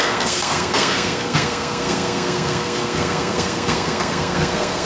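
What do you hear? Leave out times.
Hydraulic book building-in press and bookbinding-shop machinery running with a steady hum, broken by several sharp clacks and knocks at irregular intervals as book blocks are loaded and the press stations work.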